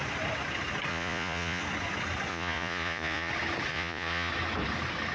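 Steady outdoor background noise, mainly the hum of road traffic, with a few faint ticks.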